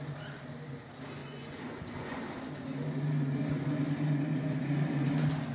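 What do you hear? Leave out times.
A low steady hum.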